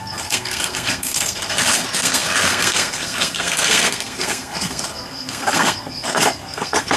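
Plastic mailer bag rustling and crinkling in irregular bursts as it is pulled open and a package is drawn out of it.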